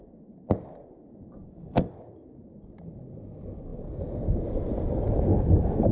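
Two shotgun shots about a second and a quarter apart, closing a volley at passing ducks, followed by a rush of noise that grows louder over the last few seconds.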